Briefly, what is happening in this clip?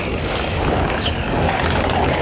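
Small remote-control toy car's electric motor and gears whirring faintly as it drives over concrete.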